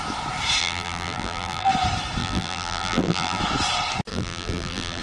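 GWR steam locomotive passing, with a steady roaring hiss of escaping steam. Heavy wind buffeting on the microphone rumbles underneath.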